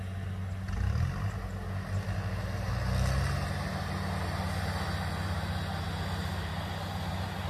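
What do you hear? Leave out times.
Kubota DC70 rice combine harvester's diesel engine running steadily as it cuts, with a low even hum.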